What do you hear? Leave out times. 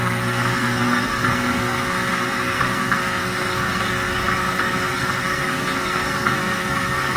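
RCA 3700F cassette deck transport running: the motor and belt-driven capstan flywheel give a steady whir with a faint hum.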